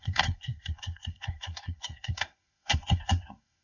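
Commodore 64 keyboard keys being pressed in a quick, even run of clicks lasting about two and a half seconds, followed by a few more key clicks a little after two and a half seconds in.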